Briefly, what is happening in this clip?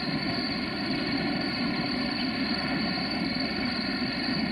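Diesel locomotive hauling a passenger train in the distance: a steady engine drone with the low rumble of the train, and a steady high-pitched tone above it.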